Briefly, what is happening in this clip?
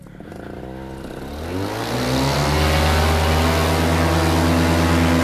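Paramotor engine idling with a fast ticking beat.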